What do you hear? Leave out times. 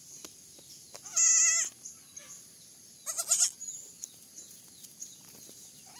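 Baby goat bleating in short, high, wavering calls, about a dozen of them with quiet pauses between.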